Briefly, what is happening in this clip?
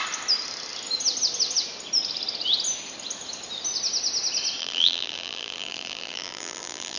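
Small songbirds chirping over and over in short rising calls, with an occasional quick trill.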